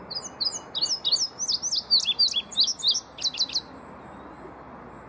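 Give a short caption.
Male indigo bunting singing: two runs of quick, high, slurred notes.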